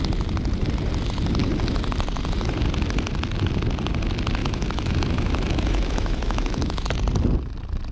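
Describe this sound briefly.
Wind rushing over a skydiver's camera microphone.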